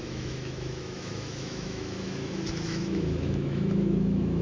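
A motor vehicle engine running steadily, growing louder from about three seconds in.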